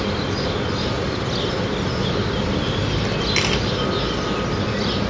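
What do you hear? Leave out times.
Steady outdoor rumble and hiss with faint short high chirps throughout and a few sharp clicks.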